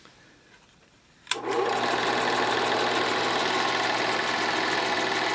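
Bell & Howell Autoload 8mm projector switched on with a click about one and a half seconds in, its motor and film-advance mechanism then running steadily with a fast mechanical rattle over a constant hum, at about normal speed through a solid-state variable speed controller.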